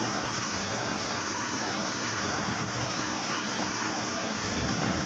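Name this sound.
flood water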